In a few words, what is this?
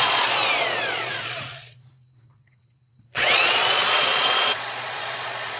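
electric drill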